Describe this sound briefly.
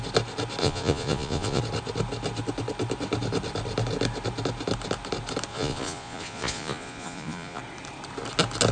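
Cotton swab wet with cleaning solvent scrubbing a CD player's circuit board, a quiet, fast, irregular scratching.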